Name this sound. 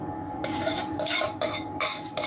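saucepan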